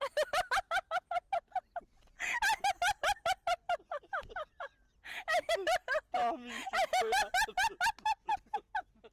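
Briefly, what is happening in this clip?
A woman laughing hard, a fast string of high ha-ha pulses, in several long bouts broken by brief catches of breath.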